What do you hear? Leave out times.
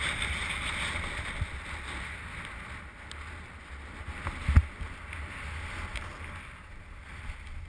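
Wind buffeting a helmet-mounted camera's microphone, over the hiss of a rider sliding and carving on snow, which swells and fades with speed.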